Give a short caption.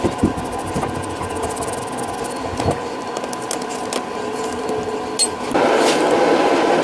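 Three sharp knocks.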